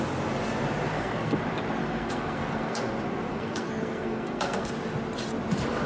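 Steady low hum heard inside a stationary car's cabin in an underground parking garage, with a scattered series of light clicks and ticks.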